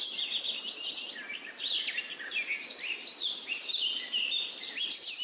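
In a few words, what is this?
birds and insects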